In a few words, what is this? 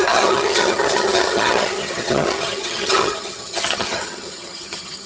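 drink cans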